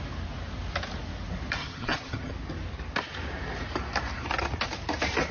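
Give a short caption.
Skateboard on smooth concrete: a low rolling rumble from the wheels under a string of sharp wooden clacks as the tail pops and the board lands.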